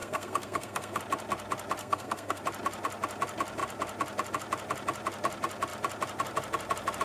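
Flatlock cover stitch machine running a test seam on knit binding through an 18 mm three-fold binder attachment: a steady motor hum with an even ticking about six times a second, stopping suddenly at the end.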